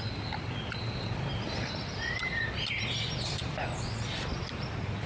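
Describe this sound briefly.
Scattered sharp clicks and crackles over steady low outdoor background noise.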